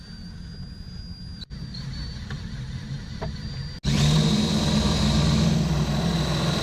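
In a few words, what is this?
cordless drill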